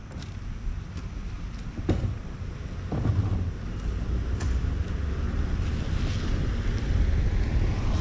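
Wind buffeting a car-mounted camera's microphone over the low rumble and hiss of the car driving on a wet street, growing louder about three seconds in, with a few sharp ticks in the first half.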